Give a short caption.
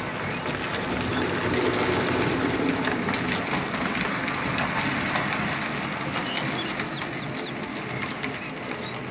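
Narrow-gauge HO model train, built from Bemo models, running on the layout's track: a rumble of wheels and motor with scattered clicks over rail joints.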